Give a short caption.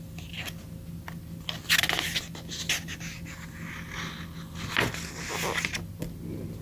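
Paper pages of a book being handled and turned.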